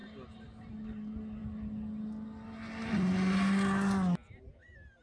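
Rally car's engine running hard on a gravel stage, growing louder as it comes closer; its note drops in pitch and is loudest for about a second past the middle, then cuts off suddenly.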